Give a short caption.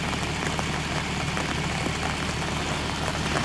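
John Deere 3350 tractor's diesel engine running at a steady speed, with rain falling.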